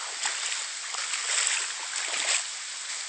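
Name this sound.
footsteps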